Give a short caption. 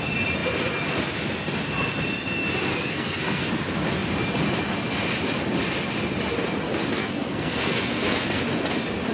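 Freight train of covered hopper cars rolling past.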